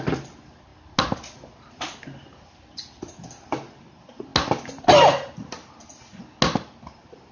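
Sharp single clicks of a computer mouse, a few seconds apart, with a louder short noise just after four and a half seconds in.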